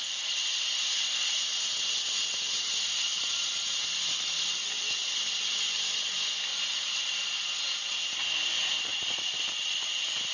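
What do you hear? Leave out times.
Large band saw running steadily while ripping a rough log lengthwise, a loud sawing noise with a steady high tone from the blade.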